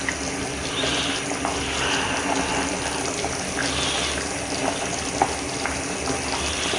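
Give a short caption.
Pot of leek and macaroni stew simmering on a gas stove, giving a steady low bubbling.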